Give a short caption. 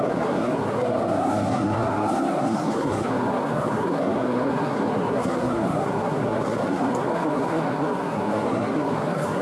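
Steady background noise: an even rushing sound over a low hum, unchanging throughout.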